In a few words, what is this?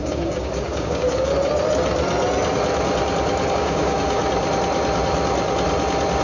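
sewing machine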